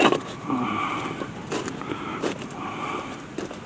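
Handling sounds of a brake caliper bracket being worked by hand while a rolled rag is twisted in its slide-pin bore to clear old grease: a louder scrape right at the start, then soft rubbing and a few light metal clicks.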